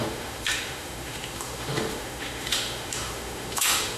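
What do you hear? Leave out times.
Close-miked eating sounds from loaded Flamin' Hot Doritos nachos: chewing, wet smacks and mouth clicks scattered throughout.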